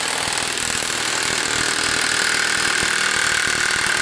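Milwaukee M18 Fuel Gen 3 half-inch cordless impact wrench on a high-output battery, hammering continuously in reverse against a torque-testing rig, its impacts coming in a rapid, unbroken stream.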